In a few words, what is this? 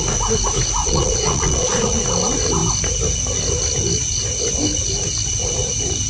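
pig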